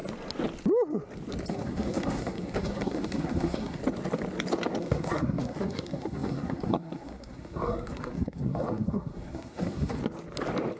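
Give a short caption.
Enduro mountain bike (Vitus Sommet 29 CRX) clattering down a rocky trail at speed: dense, irregular rattling and knocking from the tyres, chain and frame over loose stones.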